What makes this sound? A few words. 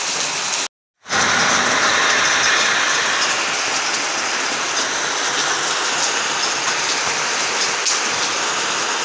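rain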